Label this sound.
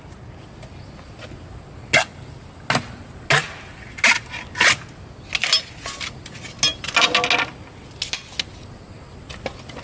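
knocks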